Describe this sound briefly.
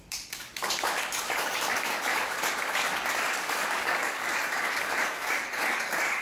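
Audience applauding: a few scattered claps.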